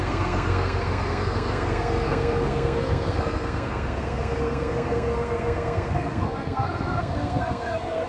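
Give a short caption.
Steady low rumble and wind noise on the deck of a ship under way, with men's voices talking and calling out over it.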